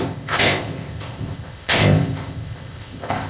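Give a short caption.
Cockpit escape hatch of a full-scale B-36 flight deck replica being worked by hand: a few short sliding knocks.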